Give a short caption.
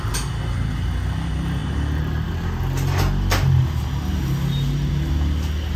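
Low, steady rumble of street traffic, with a few sharp slaps or clicks.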